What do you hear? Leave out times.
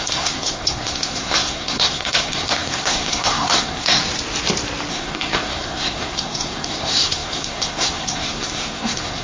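Small dog's shoes tapping and clicking irregularly on a hard floor as it takes awkward steps.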